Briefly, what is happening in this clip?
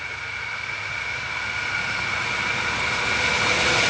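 Empty alumina freight train approaching and passing.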